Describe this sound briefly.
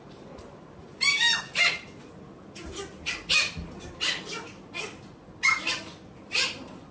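A chihuahua giving a rapid run of short, high-pitched yaps and yelps.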